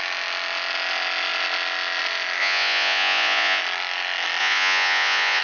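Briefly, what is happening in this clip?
Electric horse clippers running with a steady buzz as the blades move through the horse's coat.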